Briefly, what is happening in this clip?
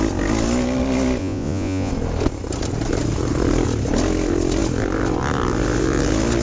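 Honda 400EX sport quad's single-cylinder four-stroke engine under way, its pitch climbing and dropping over and over as the rider works the throttle and shifts. There is a heavy low rumble of wind on the helmet-camera microphone.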